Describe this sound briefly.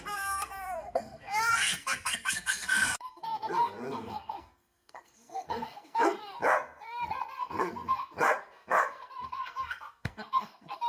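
Babies laughing hard.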